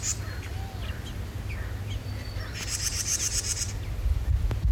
Soundscapes > Nature
Mill St bird trashing 11/04/2024
Bird in the neighborhood
birds, trashing, bird, nature, field-recording